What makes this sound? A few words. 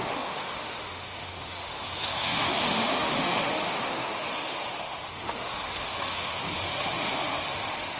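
sea waves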